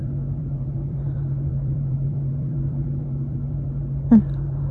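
A steady low hum of a room appliance runs throughout. About four seconds in it is cut by one short, sudden vocal sound from the throat, a vocal tic coming on as she falls asleep.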